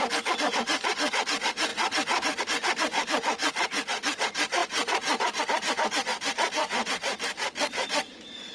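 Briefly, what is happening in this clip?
Small hand saw cutting through a wooden stake with quick back-and-forth rasping strokes.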